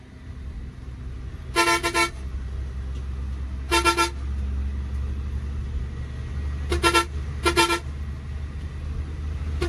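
A vehicle horn tooting in short beeps, some single and some in quick pairs, every couple of seconds, over the steady low hum of a running engine.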